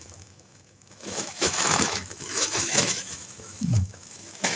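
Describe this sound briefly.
Black plastic parcel wrapping being slit with a knife and torn and crinkled open by hand: scattered scrapes and rips.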